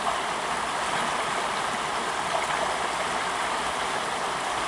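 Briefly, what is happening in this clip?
Fast-flowing stream rushing steadily over rocks, an even unbroken wash of water noise.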